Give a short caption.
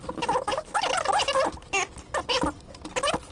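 Fast-forwarded audio of a boy eating Pringles.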